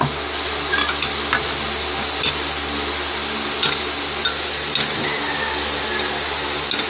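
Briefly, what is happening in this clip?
A spoon clinking against a glass mug a dozen or so times at irregular intervals while stirring oats and milk, over a low steady hum.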